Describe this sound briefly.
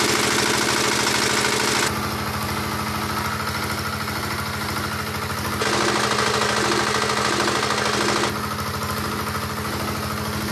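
Single-cylinder stationary diesel generator engine running steadily at constant speed, its sound changing abruptly a few times. CO2 gas is being fed into its air intake and makes no audible difference: the engine neither slows nor falters.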